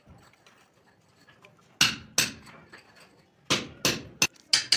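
Sharp knocks of metal fittings and tools against a ceramic wash basin while a tap is being fitted: two about two seconds in, then a quick run of about six near the end.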